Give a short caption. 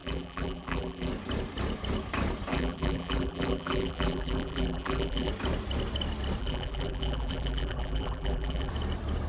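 A Valmet forwarder's diesel engine starting in the cold.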